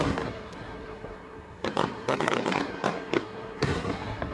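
Aerial firework shells bursting: a sharp bang right at the start, then a rapid cluster of five or six bangs from about two seconds in, each trailing off in a rolling echo.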